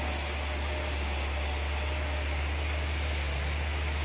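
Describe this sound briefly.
Loaded truck's diesel engine pulling hard up a steep hairpin, a steady low drone, under an even hiss of rain.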